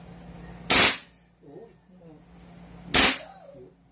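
BLK M4A1 toy blaster rifle fired twice in single shots on semi-auto: two sharp cracks about two seconds apart, one about a second in and one near the end.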